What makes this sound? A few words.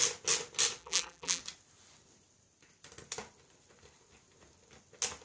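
ratchet screwdriver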